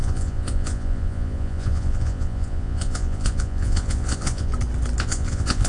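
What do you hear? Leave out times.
Computer keyboard keys clicking as a line of text is typed, in quick irregular runs of keystrokes over a low steady hum.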